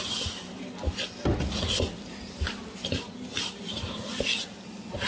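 A fork stirring soft scone dough in a large mixing bowl: irregular scrapes and clicks of the fork against the bowl, about two a second.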